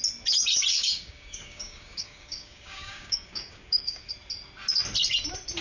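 A flock of lovebirds chirping: sharp, high chirps, with dense chattering bursts about half a second in and again near five seconds in, and scattered single chirps between.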